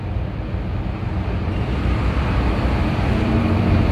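Steady background rumble and hiss, like traffic noise, growing a little louder toward the end.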